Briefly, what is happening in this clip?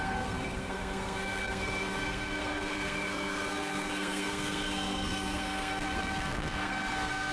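John Deere S790 combine harvester running steadily while cutting oilseed rape, its engine and threshing gear making a constant hum with a whine over it.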